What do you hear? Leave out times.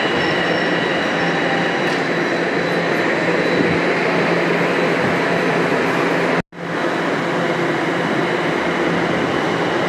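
Toronto Rocket subway train running along a station platform: a steady loud rumble of wheels on rail.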